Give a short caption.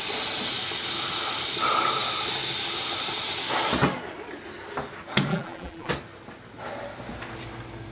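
Bathroom sink tap running into the basin while a man splashes water onto his face.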